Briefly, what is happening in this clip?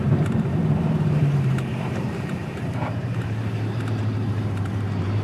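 Car engine running at a fairly steady pitch with small rises and dips, heard from inside the cabin while driving on an ice track.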